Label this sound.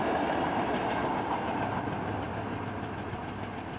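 diesel locomotive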